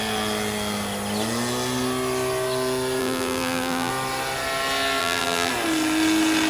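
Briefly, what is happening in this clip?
DLE20 single-cylinder two-stroke gasoline engine of a quarter-scale RC Yak 54 in flight, its propeller note stepping down and up in pitch several times as the throttle is worked.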